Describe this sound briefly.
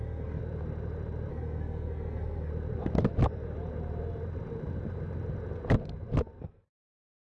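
Inflatable boat's engine running steadily with a low hum, broken a few times by sharp, loud knocks.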